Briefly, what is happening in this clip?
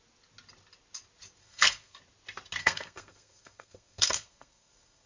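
Hand disassembly of a model car: a thin metal pry tool clicking and scraping against the body and plastic parts, with small parts clinking and clattering as they are handled and set down. The sounds come as separate sharp knocks and short scrapes.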